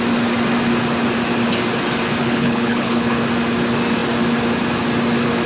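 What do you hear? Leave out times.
Steady hiss and hum of running bottle-forming machinery.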